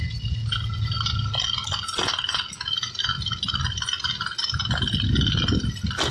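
Motorized bicycle's small engine running under way, with metallic rattling and clinking over its steady low hum. The engine note drops away about four and a half seconds in and comes back stronger near the end.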